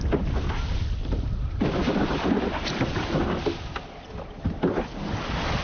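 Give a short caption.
Wind buffeting the microphone of a windfoiler out on the water.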